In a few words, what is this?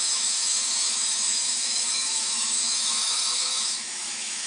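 welding arc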